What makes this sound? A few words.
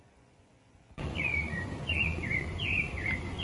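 bird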